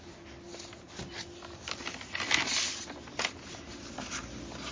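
Paper and card pages of a handmade junk journal rustling and scraping as they are handled and turned, in several short rustles, the loudest about two and a half seconds in.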